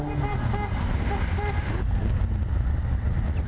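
A Ford Escort's engine revving hard as the car pulls away: the note climbs, levels off and fades within about two seconds. Underneath, another car's engine rumbles steadily close by.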